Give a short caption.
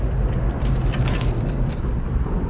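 A steady low rumble with a few scattered short clicks and knocks.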